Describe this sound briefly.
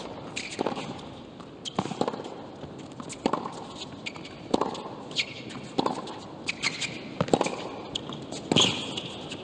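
Long tennis rally on a hard court: a steady run of sharp racquet strikes on the ball and ball bounces, with short high squeaks from players' shoes in between.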